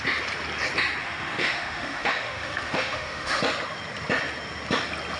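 Rhythmic splashing in river water, about three splashes every two seconds, over a steady background rush of water.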